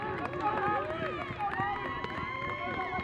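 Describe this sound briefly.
Many voices of spectators and players yelling and cheering over each other, with scattered claps, as two runs score on a base hit in a youth baseball game.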